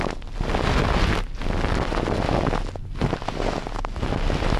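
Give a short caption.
Fingers rubbing and tapping quickly on the silicone ear of a binaural microphone, the ASMR 'helicopter' trigger.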